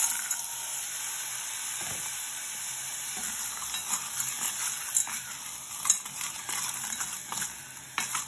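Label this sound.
shellfish frying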